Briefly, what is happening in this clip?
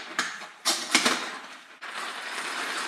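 A cardboard box of dry elbow macaroni is handled, with a few clicks and rattles of the pasta inside.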